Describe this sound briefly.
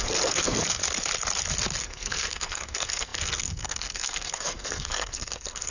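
Plastic food packet crinkling and being torn open by hand, a dense run of small crackles and rustles.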